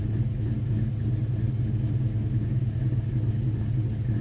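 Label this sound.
engine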